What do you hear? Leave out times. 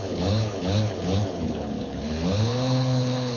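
Two-stroke chainsaw cutting into the base of a tree trunk, its engine pitch rising and falling repeatedly as it works the cut.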